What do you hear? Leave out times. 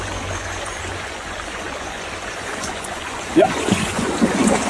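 A shallow stream running steadily.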